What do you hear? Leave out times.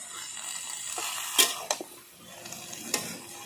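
Steel spatula scraping and clinking against a large metal kadai while stirring spinach and chopped vegetables: a run of irregular clinks and scrapes.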